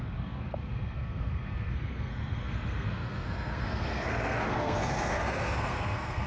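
Jet engines of a Cathay Pacific airliner climbing out after takeoff: a steady low rumble that swells into a louder rushing noise about four to five seconds in, then eases off.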